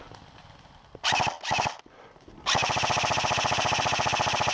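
Airsoft rifle firing on full auto: two short bursts, then a long unbroken burst of rapid, evenly spaced shots lasting about two and a half seconds.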